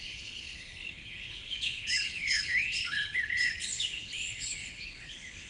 Montagnole, France - An hour with blackbirds waking up
There's nothing more magical than the first bird shout on the morning. In the middle of the night, forest is a wide silent. Slowly dawn arrives, a distant hubbub is heard and the first shout emerges from the forest. Birds intensely sing in the morning in order to celebrate the fact of having survived the night (for this reason blackbirds make many shrill screams during nightfall because of anxiety). A quiet morning allows birds to reaffirm their territory possession, shouting clearly to the others. In this remote path in the forest of Montagnole (Savoy, France), I was immediately seduced by these woods immensely filled with blackbirds shouts. This is why I recorded them rising from 4:30 in the morning to later. Unfortunately the places is drowned in a constant flood of planes vomit sounds, but I had no choice. Early and temporarily exempt by this misery, I can give this recording, awakening with blackbirds.
0:48 - The first shout of the morning.
4:00 - Unleashed dogs.
7 June, 04:40